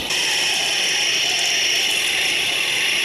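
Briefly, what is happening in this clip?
Taigen Panther 1/16 RC tank driving over rough ground: electric drive motors whining through metal gearboxes, with metal tracks rattling. The whine changes and cuts in and out several times as the tank drives, stops and turns.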